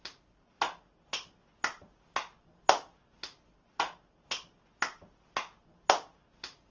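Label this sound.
clapping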